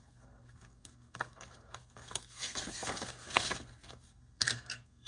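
Paper dollar bills rustling as they are handled and slipped into a binder's cash envelope, with a few light clicks. Just before the end, a plastic 12-sided die starts clattering down a dice tower.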